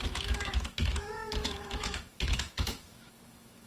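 Computer keyboard typing: quick, uneven keystrokes that stop about three seconds in.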